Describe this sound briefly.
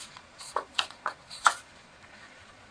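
Sheet of decorative paper being handled, folded and pressed flat by hand.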